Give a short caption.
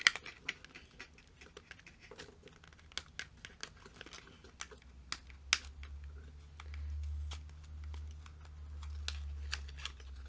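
Sealed plastic cosmetics packaging being snipped and crinkled open by hand.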